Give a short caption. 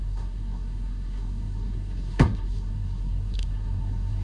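Steady low electrical hum.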